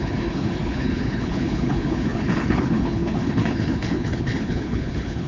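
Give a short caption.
Empty coal hopper cars rolling past: a steady, continuous low rumble of steel wheels on rail, with a few clicks from the wheel sets.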